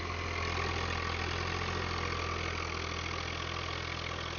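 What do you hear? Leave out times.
Diesel tractor engine idling with a fast, even knocking beat.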